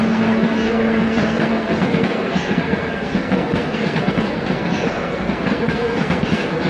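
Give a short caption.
Electric locomotive-hauled passenger train running over railway points, its wheelsets clattering through the turnouts.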